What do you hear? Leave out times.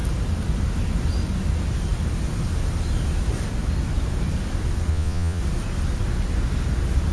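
Steady low outdoor rumble.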